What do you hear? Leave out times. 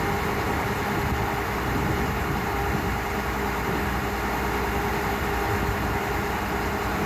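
Engine of a ZT-18 horizontal directional drilling rig running steadily, an even hum that holds the same pitch throughout.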